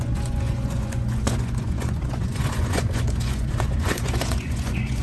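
Scissors cutting through a plastic courier mailer bag, then the plastic crinkling and tearing as it is pulled open by hand, with scattered sharp crackles.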